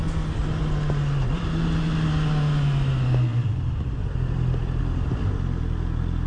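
Honda CB650R's inline-four engine running under way: its pitch steps up about a second in, then falls away as the bike slows and settles at a lower steady note. Wind rush on the microphone fades as the speed drops.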